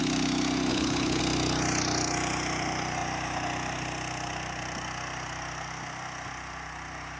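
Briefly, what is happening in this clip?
Engine of a homemade articulated mini tractor running as it pushes snow with its angled front blade, swelling and easing as it drives about.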